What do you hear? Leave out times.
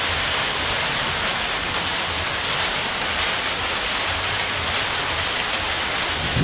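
Steady rain falling.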